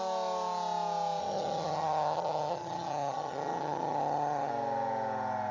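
3D-printed miniature Secomak GP3 air raid siren, a small 6-volt DC electric siren, sounding several tones at once as a chord while its pitch falls slowly and steadily as it winds down.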